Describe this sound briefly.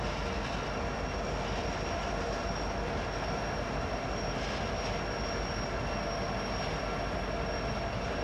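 BNSF diesel-electric freight locomotives rolling past with their engines running, a steady mechanical rumble with a steady high-pitched whine over it.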